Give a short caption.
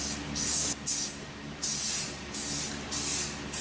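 Truck bed coating being sprayed from an air spray gun.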